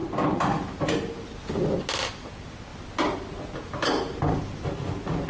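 Screwdriver work on the screws in a microwave's sheet-metal back panel: a string of separate small metallic clicks and clinks, about seven in all, one of them ringing briefly, with a dull knock about four seconds in.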